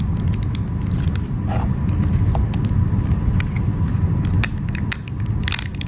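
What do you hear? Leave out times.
Cured SLA resin support structures being snapped and crunched off a 3D-printed part by hand: an irregular run of small crisp snaps and crackles.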